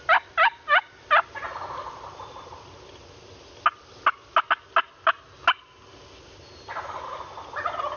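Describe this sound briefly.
Wild turkey yelping: runs of sharp, evenly spaced yelps, four series in all.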